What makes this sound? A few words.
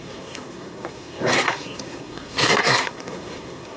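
sewing machine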